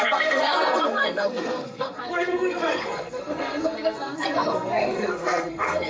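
Several people talking at once, an overlapping hubbub of casual conversation with no clear single voice.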